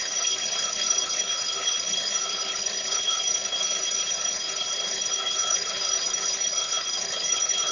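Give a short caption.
Antique German Junghans mechanical alarm clock from the 1920s–30s: rapid ticking.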